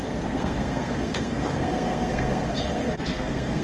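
A sharp click as the Honda CB650R's ignition key is turned on, then a faint steady hum for about a second and a half as the fuel pump primes, over a steady background hiss.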